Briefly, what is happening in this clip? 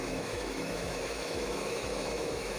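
Electric hand mixer running steadily, its beaters whipping thick cake batter in a bowl.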